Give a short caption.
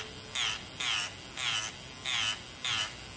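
Electric nail file (e-file drill) running.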